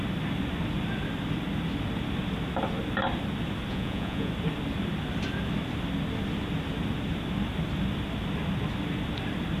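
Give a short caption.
Bunsen burner running steadily on a gentle flame, heating a water bath.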